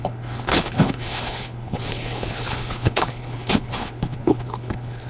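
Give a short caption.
A cardboard shipping case being opened and handled by hand: flaps scraping and crackling, with frequent sharp knocks and rustles of the cardboard boxes inside. A steady low hum runs underneath.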